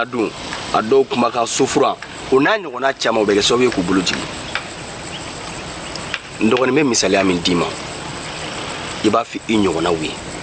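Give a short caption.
Insects, likely crickets, chirring in a steady high-pitched band the whole time, under a man's voice talking in stretches.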